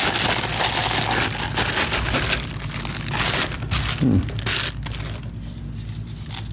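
Clear plastic packaging bag crinkling as it is pulled open and off a corrugated flex dust hose. It is loudest in the first second and dies away about halfway through.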